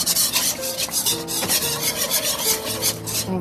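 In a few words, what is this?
whisk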